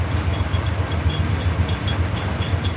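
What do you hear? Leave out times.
Amtrak train standing at a station platform, running with a steady low rumble, with faint short high ticks on top.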